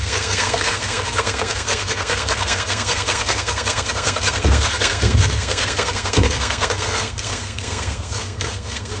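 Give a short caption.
Shaving brush swirling thick shaving-soap lather over the face, a continuous wet brushing of bristles over skin and stubble.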